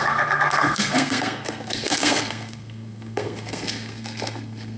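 Foil seal being peeled and torn off the top of a cardboard tube of stacked potato crisps, crinkling in quick little clicks, with a sharper tearing rip about two seconds in.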